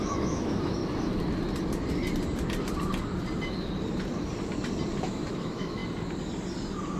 workum, het zool: marina, berth h - the city, the country & me: marina, aboard a sailing yacht
stormy night (force 7-8), the wind is flapping the tarp
the city, the country & me: july 20, 2008